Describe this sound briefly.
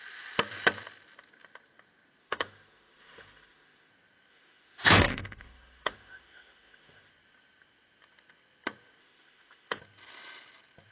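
Fireworks display: scattered aerial shells bursting with sharp bangs, three of them loud booms with a low rumbling tail.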